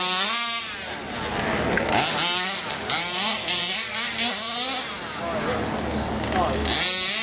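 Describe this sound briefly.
Several 1/5-scale RC off-road racing cars' small two-stroke petrol engines revving up and down, overlapping, their pitch rising and falling over and over as they race around the track.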